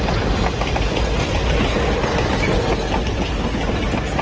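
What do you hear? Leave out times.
Reading & Northern steam-hauled excursion train rolling past on the rails: a steady heavy rumble with a continuous clatter of wheels over the track.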